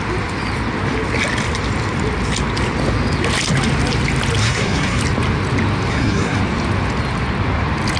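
Water lapping and splashing against a small boat moving across a lake, with a few short splashes over a steady low rumble.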